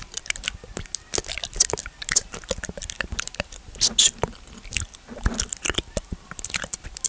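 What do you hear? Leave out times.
Inaudible whispering very close to the microphone: a dense, irregular run of wet mouth clicks and lip smacks, with a faint murmur of breathy voice now and then.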